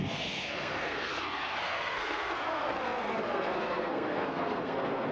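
M1939 high-power rocket motor roaring as the rocket climbs away, with a sweeping, falling whoosh running through the noise. The sound breaks off for a moment just after the start and comes back abruptly.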